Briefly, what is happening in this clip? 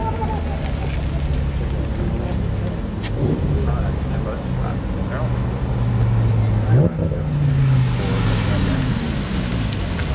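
Car engines running at low revs, a steady low hum.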